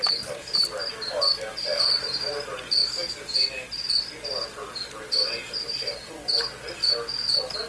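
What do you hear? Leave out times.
Feeder crickets chirping: a high, rapid chirp repeated over and over without a break.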